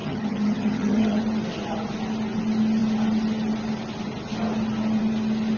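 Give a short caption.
Jewelry laser welding machine humming steadily while it powers up, with a few brief dips in the hum.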